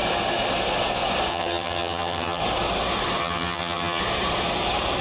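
Heat gun blowing a steady hiss into a metal pouring pot, keeping gel wax melted while it is poured.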